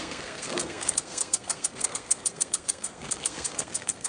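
Grooming scissors cutting a West Highland white terrier's facial hair: quick, regular snips, about six a second, starting about a second in.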